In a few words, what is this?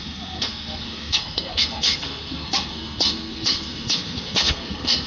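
ticking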